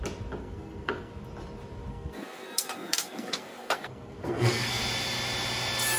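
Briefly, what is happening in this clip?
Table saw ripping lumber.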